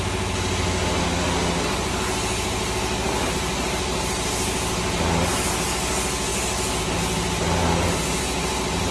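Round-pad orbital sander running steadily against the rounded wooden tip of a propeller blade as it is shaped, with a steady whirring hum. It grows a little louder a few times as the pad bears harder on the wood.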